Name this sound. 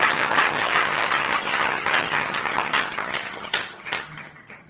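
applause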